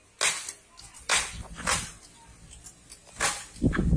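A machete chopping into bamboo stems: four sharp, cracking blows at uneven spacing, followed near the end by low rustling.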